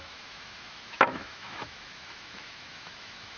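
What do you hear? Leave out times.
Thin split wooden boards knocking against each other as they are stacked by hand.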